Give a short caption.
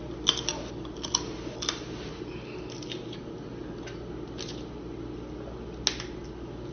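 Crab leg shells being cracked and picked apart by hand: scattered sharp cracks and clicks, about eight in all, over a faint steady hum.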